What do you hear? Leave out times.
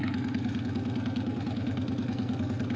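Honda Shadow Ace V-twin running loud through Vance & Hines Cruzer pipes with the baffles removed, idling steadily.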